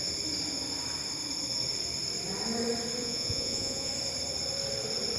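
A steady, high-pitched background drone made of several constant tones, running unchanged under a pause in the narration, with one faint low knock about halfway through.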